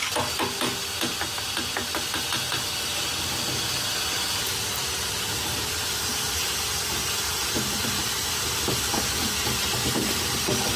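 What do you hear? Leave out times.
Hand tools working on an old rusty engine.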